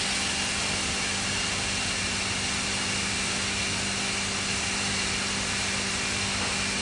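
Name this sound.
steam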